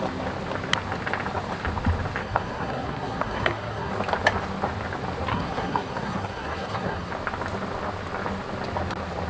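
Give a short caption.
Seafood boil bubbling in a stainless steel pot on the stove.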